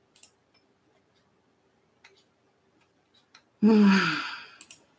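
A woman's voiced sigh about four seconds in, falling in pitch and fading over about a second. Before it, only a few faint clicks.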